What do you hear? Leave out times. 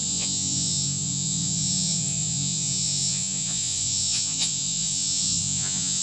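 Steady high-pitched buzzing of a summer woodland insect chorus, with a faint pulsing.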